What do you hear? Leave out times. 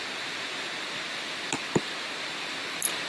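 Computer mouse clicks.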